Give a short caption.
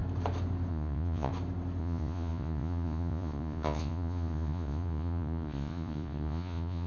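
A steady low kitchen hum with occasional light clicks.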